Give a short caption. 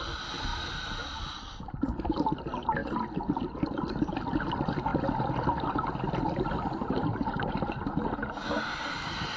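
Scuba diver breathing underwater through a regulator.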